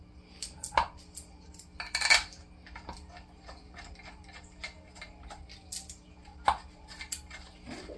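Light metal clicks and clinks from 4L60E transmission pump parts being handled and fitted together by hand: scattered taps, a quick flurry about two seconds in, and a few sharper knocks, one about half a second in and one about six and a half seconds in.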